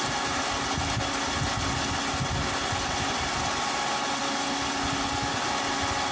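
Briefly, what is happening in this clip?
Noctua NF-P12 redux 120 mm PC case fan running steadily at its high speed setting: an even airy whir with a steady hum in it and an uneven low flutter underneath.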